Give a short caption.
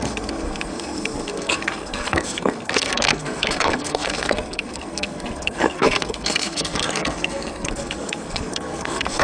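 Sharp, irregular clicks from handling and working the mechanism of a 1960s Metamec wind-up mantel clock, with several bursts of rapid clicking.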